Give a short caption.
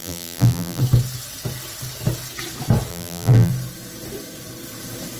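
Kitchen tap running into a stainless steel sink and a plastic bag.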